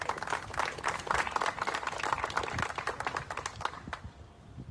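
A small crowd clapping, a dense patter of hand claps that dies away after about four seconds.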